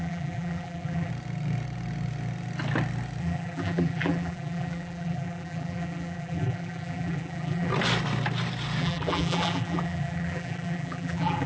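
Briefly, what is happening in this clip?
Washing machine wash motor running on the bench with a steady low hum. A few scattered clicks and knocks come over it.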